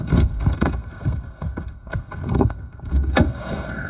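Ignition keys jangling and clicking as they are worked in a newly installed ignition lock tumbler, with scattered small clicks and one sharp click about three and a half seconds in.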